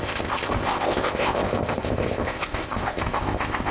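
Rustling and crinkling of a rolled diamond-painting canvas and its wrapped drill packets as they are unrolled and handled, with many small irregular ticks.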